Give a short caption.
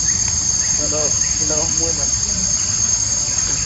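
Steady, high-pitched chorus of insects, unchanging throughout.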